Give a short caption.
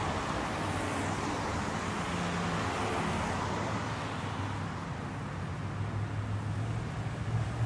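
Steady road traffic noise: vehicles passing with a rising and falling rush of tyres over a low engine hum.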